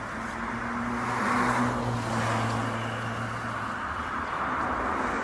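Road traffic: a motor vehicle passing close by. Its engine hum and tyre noise swell about two seconds in and fade, and the engine hum stops about four seconds in.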